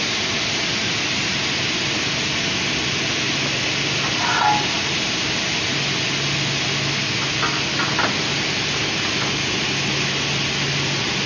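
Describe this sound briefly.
Double-head aluminium profile mitre saw.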